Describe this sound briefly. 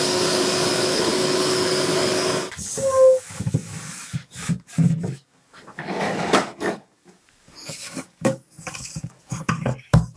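Festool dust extractor running through a homemade cyclone separator, with a steady rushing noise and a faint whistle as it sucks up a pile of sawdust.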